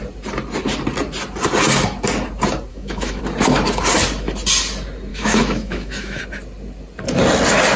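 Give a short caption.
Cardboard watch box being handled and opened by hand: the sleeve sliding off and the lid lifted, with cardboard rubbing and scraping in irregular bursts.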